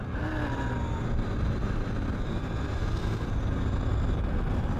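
Steady rushing wind on the microphone and tyres rolling over dirt as a Talaria Sting R MX4 electric dirt bike is ridden along a trail.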